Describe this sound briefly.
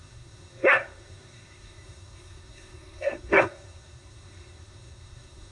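A dog barking in short single barks.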